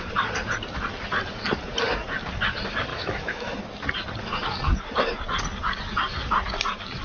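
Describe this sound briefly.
Rapid, rhythmic panting with the thud of footfalls, at a running pace on a trail in the heat.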